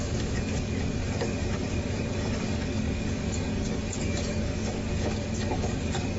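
Light, irregular clicks and ticks as fingers screw a terminal nut onto a threaded output post of a Gallagher BEV2 fence energizer, the threads freshly oiled so the nut runs on all the way. A steady low hum sits underneath.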